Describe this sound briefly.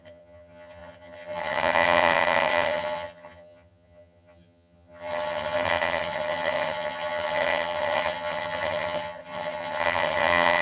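Gammill longarm quilting machine stitching, its needle running at varying speed.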